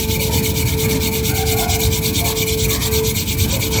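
Two palms rubbed briskly together, a steady back-and-forth swishing of skin on skin.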